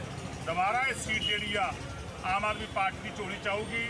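A man speaking Punjabi in two phrases, over a steady low background rumble.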